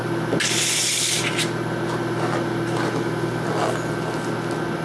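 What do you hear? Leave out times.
Chef's knife chopping a sweet pepper on a plastic cutting board.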